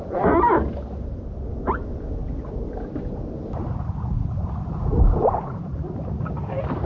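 Kayak paddling on calm water: irregular splashes and gurgles of the paddle blade and water against the hull, over a low wind rumble on the microphone.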